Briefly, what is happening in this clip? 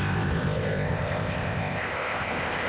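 Tracked CVR(T) armoured vehicle running: a loud, steady low engine drone that shifts in pitch a few times, with a high whine that rises and falls above it.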